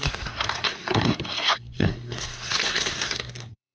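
Packaging of an L.O.L. Surprise ball being torn and peeled open, with crinkling and three sharp snaps. The sound cuts off abruptly near the end.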